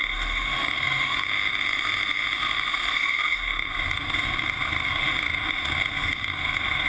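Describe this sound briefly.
Timberjack skidder engine running loudly and steadily, heard close to the upright exhaust stack.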